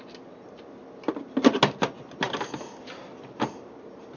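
Lid of an 8-quart electric pressure cooker being set on the pot and twisted to lock: a run of clunks and clicks with a short scraping slide, from about a second in to near four seconds.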